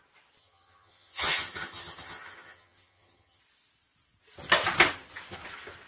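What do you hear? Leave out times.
Cardboard box scraping and bumping on a fridge top as a cat inside shoves it about, in several noisy bursts.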